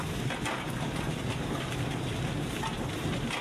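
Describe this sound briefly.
Cab noise of a BR Standard Class 9F steam locomotive on the move.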